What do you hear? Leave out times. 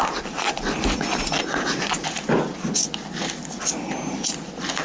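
Hands working on an RC truck's glued tires and wheels with small tools: irregular small clicks and scrapes.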